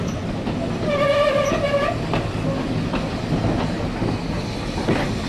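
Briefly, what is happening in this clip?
Steam-hauled passenger train running over jointed track, heard from an open carriage window: a steady rumble with wheels clacking over rail joints.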